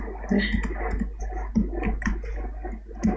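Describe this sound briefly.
Typing on a computer keyboard: a run of irregular key clicks as a short word is deleted and typed again.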